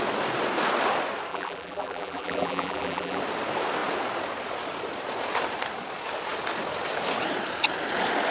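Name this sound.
waves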